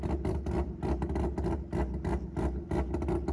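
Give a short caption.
Mazda 13B two-rotor peripheral-port rotary engine of an open-wheel race car idling with a rapid, lumpy braap.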